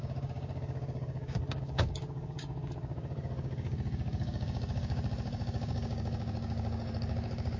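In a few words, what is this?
outboard motor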